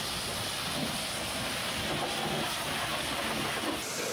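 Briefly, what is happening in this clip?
High-pressure washer jet spraying the steel chassis, bumper and rubber mud flap of a truck: a loud, steady hiss of water with spatter.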